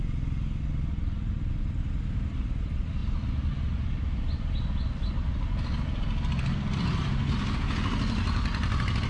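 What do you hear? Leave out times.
Engine and road noise of a car moving slowly in traffic, heard from inside the cabin as a steady low rumble.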